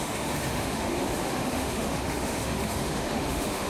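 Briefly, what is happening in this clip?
Long-distance passenger train with red coaches, hauled by an electric locomotive, running through the station past the platform.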